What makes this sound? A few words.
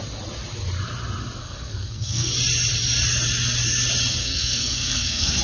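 hiss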